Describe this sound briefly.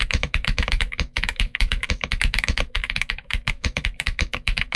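Typing on an Ajazz AK870 TKL mechanical keyboard with Ajazz Maillard linear switches and PBT Cherry-profile keycaps: a fast, continuous stream of key strikes.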